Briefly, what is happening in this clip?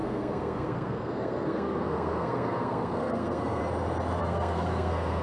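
Diesel engine of a Dennis Condor double-decker bus running as the bus drives up and passes close by.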